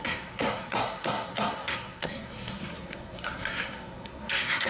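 Chef's knife chopping green onions on a plastic cutting board: about eight quick knocks, roughly three a second, stopping a little over two seconds in. Softer scattered knocks and handling noises follow near the end.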